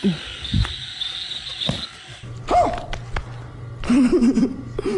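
Night insects chirring steadily, with frogs croaking and a few sharp clicks. In the second half other short pitched sounds come in.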